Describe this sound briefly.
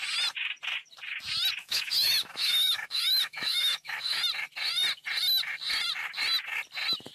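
Bulbul distress calls: a dense, continuous run of rapid, harsh chattering notes, broken by many sharp clicks.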